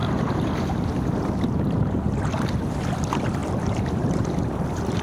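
Wind buffeting the microphone of a kayak's deck-mounted camera, with scattered short splashes and drips of water from double-bladed kayak paddle strokes.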